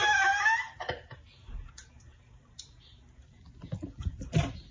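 A woman's short, high-pitched vocal sound, then quiet scattered clicks and mouth noises, with a sharper cluster about four and a half seconds in, as she bites into a hot smoked chicken drumstick.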